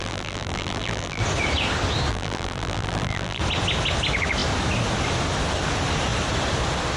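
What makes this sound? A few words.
bird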